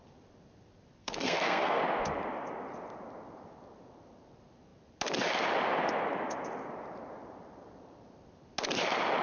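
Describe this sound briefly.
Glock 20 10mm pistol firing hand-loaded, cast-lead, Lee Liquid Alox-lubricated bullets through an Alpha Wolf aftermarket barrel.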